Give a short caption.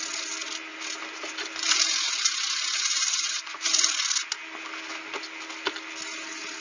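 Steel head of a blacksmith's hammer-chisel rubbed back and forth by hand on abrasive paper.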